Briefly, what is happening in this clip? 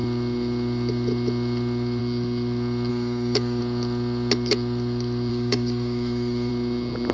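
Hard drive with a physically damaged disk assembly, running with a steady hum and giving sharp clicks at irregular intervals.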